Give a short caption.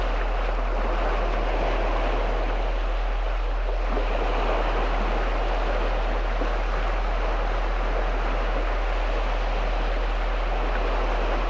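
Small waves breaking and washing onto a shallow sandy sea shore, a steady continuous surf.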